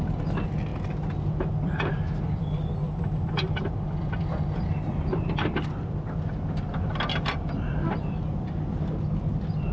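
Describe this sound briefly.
Heavy diesel truck engine idling steadily.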